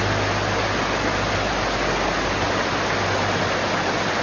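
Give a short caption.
Mountain stream rushing over rocks and small rapids.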